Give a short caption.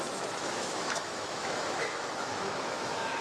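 A steady, loud rushing noise with no clear source, with faint short rustles of paper book pages being turned.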